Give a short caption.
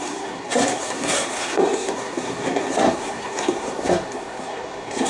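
A cardboard box being opened and its contents handled: scattered knocks, scrapes and rustles.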